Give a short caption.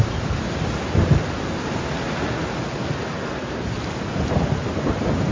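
Steady rain in a thunderstorm, with thunder.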